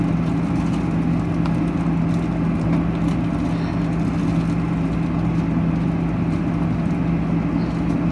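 A steady low hum with one constant droning tone, from a machine or appliance running in the room, with faint rustles and small clicks from a plush toy being handled.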